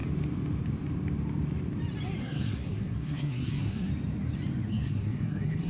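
Short, high-pitched animal chirps and squeaks, a cluster of them starting about one and a half seconds in and a few more near the end, over a steady low rumble.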